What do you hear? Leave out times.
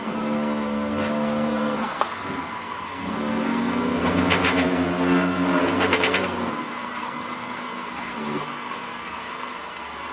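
Subaru Forester's engine revving hard in two pushes while crawling up a rock ledge.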